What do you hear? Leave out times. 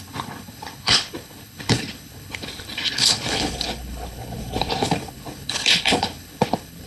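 Plastic Blu-ray case being handled and turned over: irregular rustling with a handful of sharp clicks and snaps from the case.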